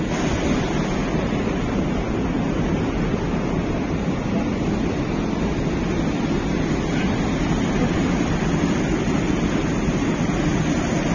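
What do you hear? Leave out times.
Water gushing and churning through a dam's sluice outlet: a steady, loud rush of white water.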